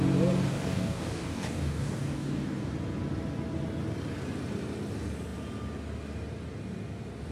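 Steady background traffic noise with a low engine hum running throughout, and a single sharp click about one and a half seconds in.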